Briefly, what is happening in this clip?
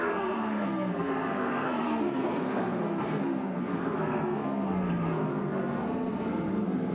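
Several race cars passing at speed on a street circuit, their engine notes overlapping and repeatedly rising and falling in pitch as they come by.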